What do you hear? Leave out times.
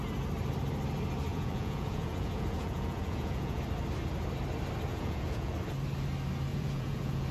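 Helicopter engine and rotor noise heard from inside the cabin in flight.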